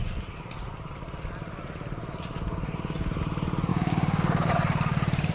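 A motorcycle passing close by: its engine grows steadily louder, peaks about four and a half seconds in, and then drops away.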